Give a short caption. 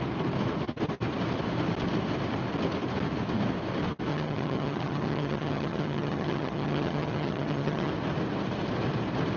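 Heavy rain drumming steadily on the roof of a car, heard from inside the cabin.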